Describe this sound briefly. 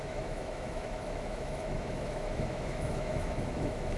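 ED4M electric multiple unit running at speed, heard from inside a carriage: a steady low rumble with a constant hum.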